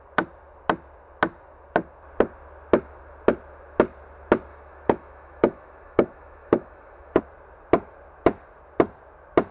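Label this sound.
axe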